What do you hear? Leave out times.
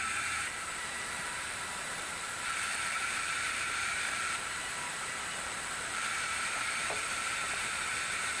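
Large band saw running and ripping big mango wood slabs into planks: a steady high whine over a hiss of cutting.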